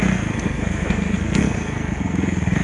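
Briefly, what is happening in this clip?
Suzuki RMX450's single-cylinder four-stroke engine running up close under constantly changing throttle as the bike rides a dirt trail, rising and falling with each section. Rattle of the bike over the rough ground runs beneath.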